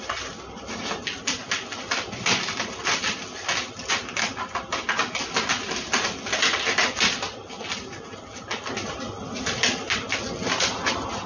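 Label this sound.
cling film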